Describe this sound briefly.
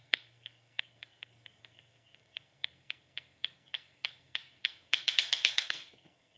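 Lato-lato clacker toy.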